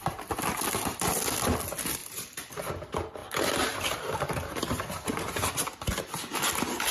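Plastic shrink-wrap crinkling and tearing and cardboard rustling as a trading-card blaster box is unwrapped and opened, with a sharp rip about three and a half seconds in.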